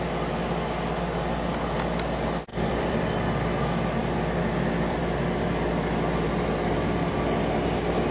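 Small electric motor running with a steady whirring hum, cutting out for an instant about two and a half seconds in.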